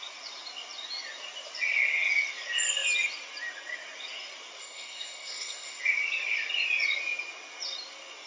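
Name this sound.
bird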